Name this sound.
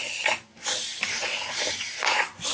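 hand massage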